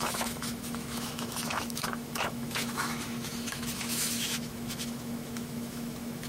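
Clear plastic sheet of sticky index tabs handled: light crinkling and small clicks, with a sharper snap about two seconds in, as a tab is peeled off and pressed onto the edge of a paper planner page. A faint steady low hum runs underneath.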